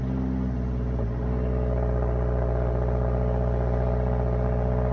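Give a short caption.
Mazdaspeed3's turbocharged 2.3-litre four-cylinder engine starting.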